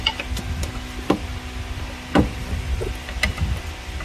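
Sharp metal knocks and clicks about once a second, the loudest about two and a half seconds in, as the unbolted cylinder head of a 2.4L four-cylinder is rocked loose from the engine block.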